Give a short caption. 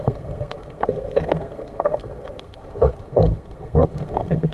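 Muffled underwater ambience on a scuba dive: a steady, dull watery hiss.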